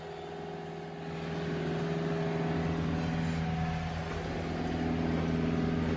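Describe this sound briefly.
Diesel engine of a John Deere 323E compact track loader running under load as it scrapes the barn alley.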